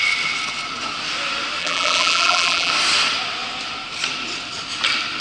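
Ice hockey rink: a referee's whistle blown once, a steady high tone about a second long just after the start. Then comes a hiss of skates scraping the ice, with distant voices and a couple of sharp knocks.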